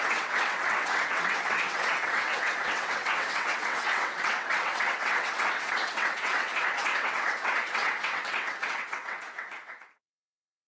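An audience applauding, a dense, steady mass of hand claps that cuts off abruptly near the end.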